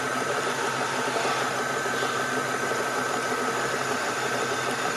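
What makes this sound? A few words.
lathe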